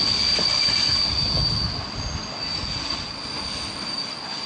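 Passenger train's wheels squealing against the rails in one steady high tone, heard from inside the carriage, over a low rumble of the running gear that eases after about two seconds.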